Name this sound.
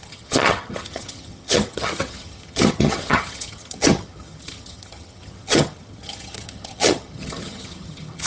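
slime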